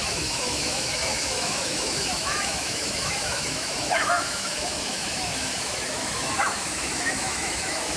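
Bushkill Falls: a waterfall plunging into its pool, a steady, loud rushing of falling water.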